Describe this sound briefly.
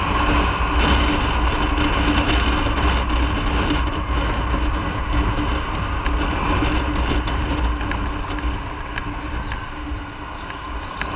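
Motorcycle engine running steadily while riding, mixed with road and wind noise.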